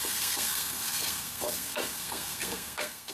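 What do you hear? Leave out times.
Slotted metal spoon stirring and scooping black chickpeas through hot roasting salt in a kadai: a dry, gritty hiss broken by frequent scrapes and taps of the spoon on the pan.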